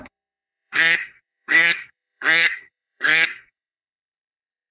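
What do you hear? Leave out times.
A duck quacking.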